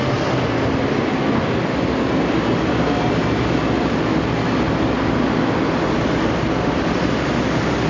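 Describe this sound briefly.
JCB JS220 hydraulic excavator's diesel engine running steadily as the machine digs.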